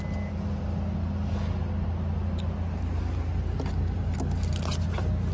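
2013 Subaru Impreza's flat-four engine idling with a steady low hum, with a few light clicks near the end.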